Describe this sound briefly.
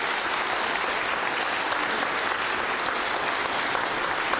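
Audience applauding: many hands clapping in a dense, steady stream that holds at one level throughout.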